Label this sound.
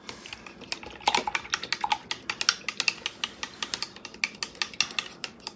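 paintbrush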